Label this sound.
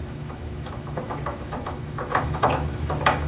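screwdriver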